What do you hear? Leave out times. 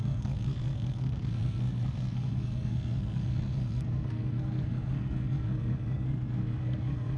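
Boat engine running at a steady speed, a constant low drone that does not change in pitch.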